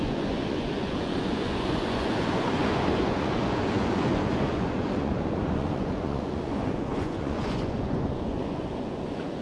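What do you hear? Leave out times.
Ocean surf breaking and washing on a sandy beach, a steady rush that swells as bigger waves come in, with wind buffeting the microphone.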